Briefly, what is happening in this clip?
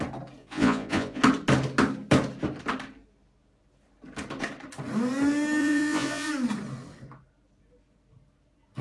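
A run of sharp knocks and taps as the beaker and hand blender are handled.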